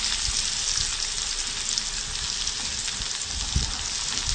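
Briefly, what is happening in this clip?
Salt-cured chili pieces frying in oil in an aluminium pan, a steady sizzle that slowly dies down. Occasional clicks and scrapes come from the metal spoon stirring against the pan.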